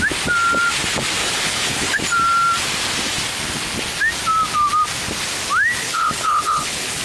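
A person whistling to call a puppy: about five short phrases, each a quick rising whistle followed by a held note, repeated roughly every two seconds. A fountain splashes steadily underneath.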